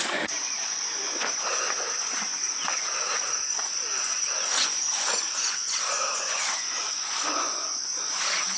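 Steady, high-pitched drone of insects in the grass, starting suddenly about half a second in, with a few scattered footsteps on the trail.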